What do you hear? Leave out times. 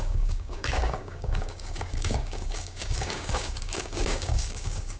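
Cardboard trading-card retail box handled close to the microphone: fingers rubbing and scraping over it, with a few sharp taps.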